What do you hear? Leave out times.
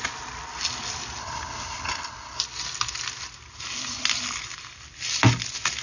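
Paradichlorobenzene mothballs being crushed to powder in a gloved fist: grainy crunching and crumbling in several bursts.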